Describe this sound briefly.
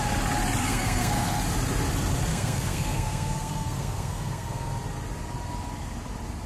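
HMT 2522 tractor diesel engine running steadily on a borewell drilling rig, driving its belt pulleys. A faint whine rises slowly in pitch over the run.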